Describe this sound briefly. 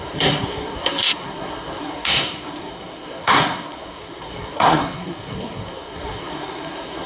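Meat cleaver chopping a whole raw chicken into pieces.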